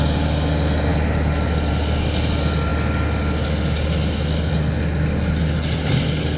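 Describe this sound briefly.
RK55 tractor engine running steadily under working load as it pulls a tedder/rake combo through cut hay.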